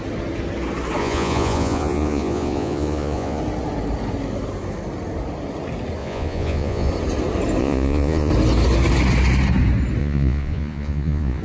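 Motor vehicles passing on a road: a smaller pass about two seconds in, then a louder one building to a peak about eight to nine seconds in and fading.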